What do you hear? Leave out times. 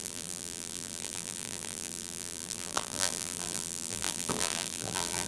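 Onion and spice masala sizzling steadily in a stainless steel frying pan.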